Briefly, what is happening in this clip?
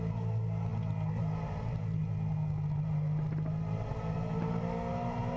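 Motorcycle engine heard from on board, running at fairly steady revs while riding.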